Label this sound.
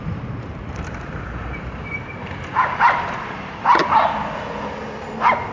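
wind noise, dog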